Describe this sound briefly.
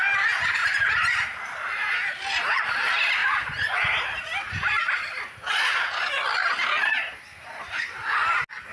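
A flock of macaws squawking and screeching, a loud, nearly unbroken chorus of harsh calls.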